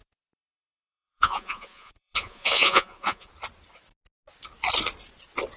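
Chewing of crisp pani puri shells with a full mouth: a few short, crackly crunches, the loudest about three seconds in and again near five seconds, with small ticks between.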